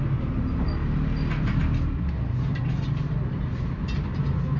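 Street traffic, with the steady low rumble of a large vehicle's engine running and scattered light clicks and knocks over it.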